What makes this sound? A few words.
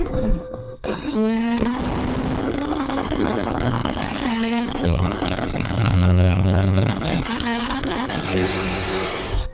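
model airplane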